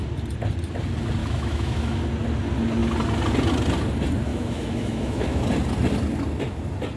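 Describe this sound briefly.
A diesel locomotive hauling a passenger train.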